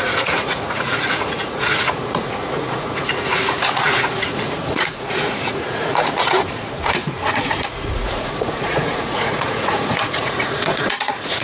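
Scattered clicks and knocks from handling a bolt-action rifle in a polymer stock, with hands working its parts, and a few sharper clicks near the end.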